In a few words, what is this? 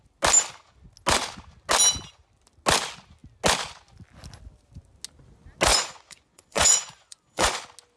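gunfire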